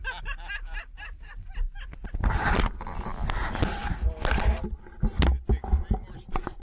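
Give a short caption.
Handling noise from a camera being moved and rubbed against a padded vinyl boat seat.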